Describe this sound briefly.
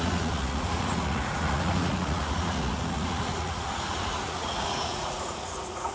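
A Class 345 electric multiple unit passing close by.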